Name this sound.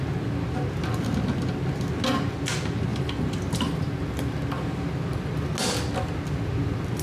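aquarium rim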